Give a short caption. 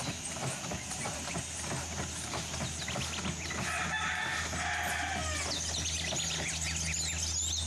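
Farmyard animals.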